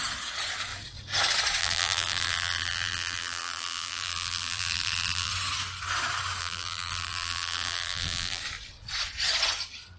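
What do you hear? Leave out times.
Electric 1:14 RC truggy driving on tarmac.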